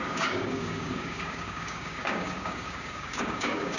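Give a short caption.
Truck engine running steadily beside a parked container trailer.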